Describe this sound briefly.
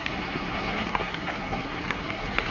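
Bike tyres rolling over a crushed-gravel trail, with a steady stream of small clicks and crackles from the stones, under a constant rush of wind over the camera microphone.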